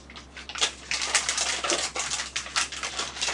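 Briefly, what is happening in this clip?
Plastic wrapping crinkling and rustling as a computer case side panel is handled and unwrapped.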